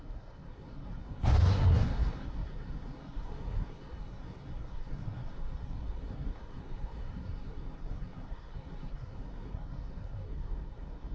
Casa Tatu, Montevideo - ambience, wind
Casa Tatu, Montevideo
(remote microphone: Raspberry Pi Zero + IQAudio Zero + AOM5024HDR)